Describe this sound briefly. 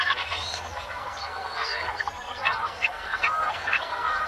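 Tropical forest ambience: several birds calling over one another, with short chirps, rising and falling arcs and brief whistled notes, over a steady background hiss.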